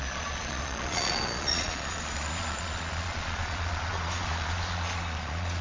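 Train of car-carrier wagons rolling past: steady low rumble of wheels on rail with a thin, high wheel squeal held throughout, and a couple of clicks over the rails about a second in.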